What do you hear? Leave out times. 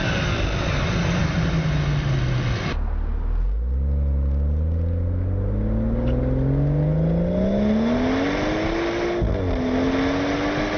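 BMW 340i's B58 turbocharged inline six, exhaust and intake together.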